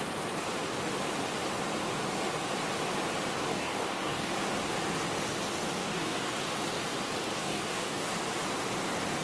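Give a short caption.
Sea waves breaking and washing in over rocks at the shoreline: a steady rush of surf and foaming water with little rise and fall.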